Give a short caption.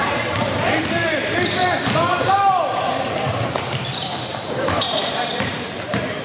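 Live high school basketball game in an echoing gym: a basketball bouncing on the hardwood, players' sneakers and calls, and people shouting and talking throughout.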